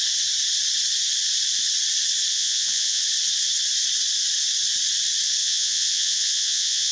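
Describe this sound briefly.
Loud, steady chorus of insects: an unbroken high-pitched buzzing hiss that does not change, over a faint low rumble.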